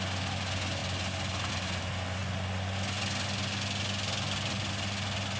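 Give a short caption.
Large whole-tree wood chipper running under load as a log is fed into it.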